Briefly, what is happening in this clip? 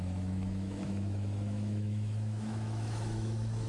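Suzuki Katana motorcycle's inline-four engine running steadily under way.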